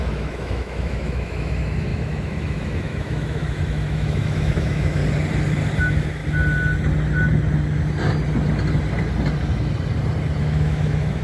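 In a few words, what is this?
engine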